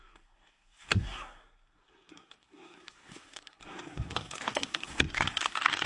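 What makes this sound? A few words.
tree felling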